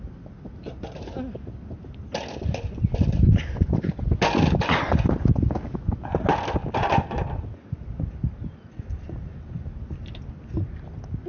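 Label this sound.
footsteps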